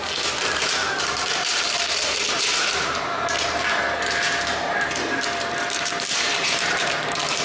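Irregular crinkling, rustling and light clicks of hands handling kitchen things, such as a seasoning sachet being emptied into the pot.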